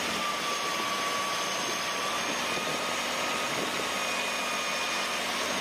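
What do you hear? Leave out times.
Six-cylinder International Harvester UDT-466 turbo diesel of a 1979 Galion T-500M motor grader running steadily, with high-pitched whines over the engine noise.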